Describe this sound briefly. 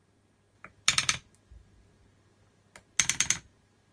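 Air-ride solenoid valves on a bench-wired management kit, switched by the remote's buttons with no air connected, chattering in four short bursts of rapid rattling. A faint click comes before some of the bursts.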